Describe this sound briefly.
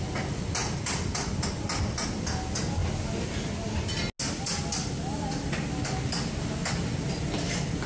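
Busy kitchen work at a naan station: a rolling pin and hands working dough on a stainless-steel counter, giving runs of sharp clicks and knocks over a steady low hum.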